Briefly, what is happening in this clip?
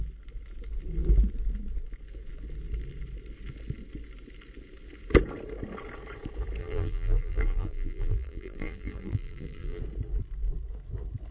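Muffled underwater rumble and water movement, heard through a camera's waterproof housing as a diver moves along the bottom.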